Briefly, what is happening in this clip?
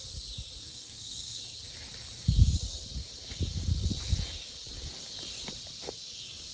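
Steady high-pitched chorus of insects.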